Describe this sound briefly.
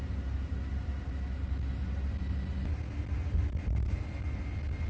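Bus engine and tyre noise from inside the cabin while driving: a steady, loud low rumble.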